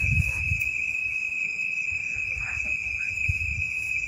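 Steady high-pitched insect trill, like a cricket, running unbroken, with faint rustles of hands tying plastic twine around shade cloth.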